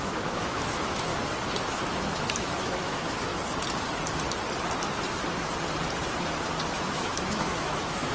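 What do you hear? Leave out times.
Steady hiss and patter of falling water, with small drop-like ticks scattered through it.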